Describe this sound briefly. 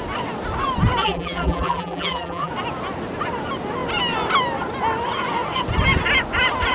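Yellow-legged gull colony calling: many overlapping gull calls throughout.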